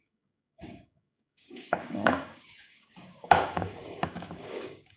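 Kitchen handling sounds around a roasting pan: a run of knocks, scrapes and clicks starting about one and a half seconds in, after a single soft knock, with the sharpest knock about three and a half seconds in.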